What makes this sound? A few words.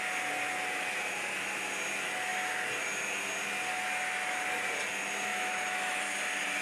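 vacuum cleaner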